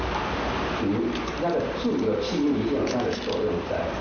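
Speech only: a man lecturing in Mandarin.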